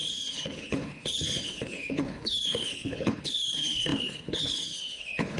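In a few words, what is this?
fireworks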